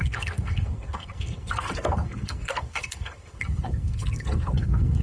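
Wind rumbling on the microphone, with small waves lapping and splashing against the hull of a small boat in irregular ticks.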